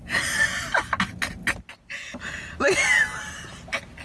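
A woman laughing in breathy, stifled bursts behind her hand, with a high squealing laugh a little after two and a half seconds in.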